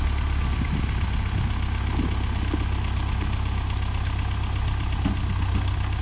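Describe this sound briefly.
Renault 651 tractor's diesel engine running steadily.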